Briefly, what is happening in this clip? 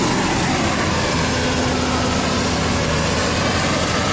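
Volvo EC950E excavator's diesel engine and hydraulics running steadily under load as it loads a haul truck.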